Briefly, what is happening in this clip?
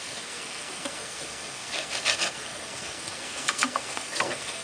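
A hand tool rasping and scraping on wood, as in sawing or shaving.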